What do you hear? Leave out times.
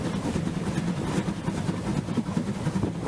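750 mm gauge steam locomotive 99 1781-6 running along the line, heard close up beside it: a steady, loud running noise of the engine and its wheels on the rails.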